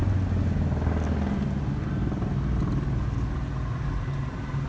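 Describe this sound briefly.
Engine and road noise inside a moving police SUV's cabin: a steady low drone whose pitch shifts a little with the engine's speed.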